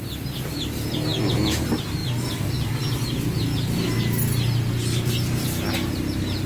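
Young domestic chicks peeping: many short, high, falling peeps, several a second, over a steady low rumble.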